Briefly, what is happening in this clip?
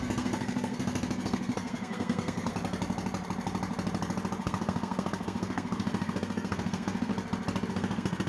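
Briggs & Stratton 6 hp single-cylinder engine on an old Bolens garden tractor running steadily, with a rapid, even exhaust beat.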